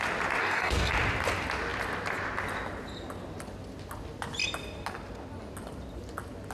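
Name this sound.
applause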